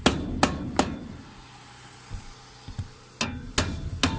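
Claw hammer pounding a metal T-profile wind brace down into a saw kerf in 2x4 wall studs for a tight fit: four sharp blows about three a second, a pause of about two seconds, then another run of blows near the end, one leaving a short metallic ring.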